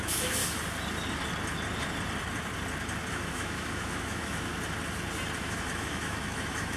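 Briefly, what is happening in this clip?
Diesel semi truck engine running steadily at low speed as the tractor and lowboy trailer creep forward.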